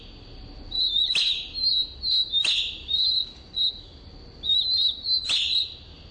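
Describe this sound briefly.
Northern cardinal nestlings begging at the nest: rapid runs of short, high cheeps, repeated throughout.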